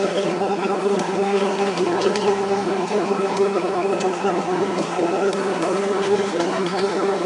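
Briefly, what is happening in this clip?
A steady hum at a constant pitch that does not change, like a motor or machinery running, with a few faint ticks over it.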